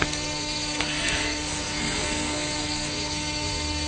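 Steady electrical hum with a few faint small metallic clicks near the start and about a second in, from a small screwdriver turning a screw into a welder collet shoe.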